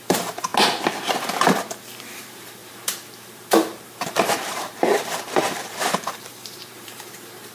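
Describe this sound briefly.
Irregular sharp taps and soft thuds, several in quick clusters with a little rustle between: a tennis racket striking tea bags and the tea bags dropping onto a laminate kitchen worktop.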